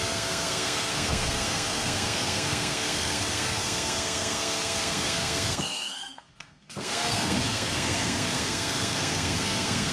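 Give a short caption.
Pressure washer running, its motor humming steadily while the wand sprays a jet of water against the front bumper and underside of a car.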